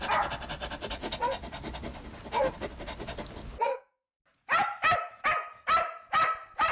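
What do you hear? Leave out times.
Dog barking: a few single barks.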